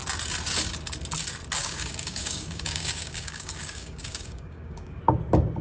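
Dry cat food crackling and rattling: a dense stream of small hard pieces clicking together, then a few louder knocks near the end.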